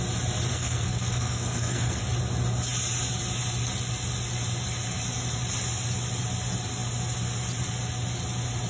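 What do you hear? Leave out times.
Seasoned chicken breasts frying in oil in a stainless steel pan: a steady sizzle, with a few brief louder flares.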